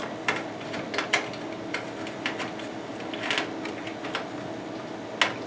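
Irregular small metal clicks and scrapes of a screwdriver turning screws through a motherboard into the standoffs of a steel PC case, with one sharper click near the end.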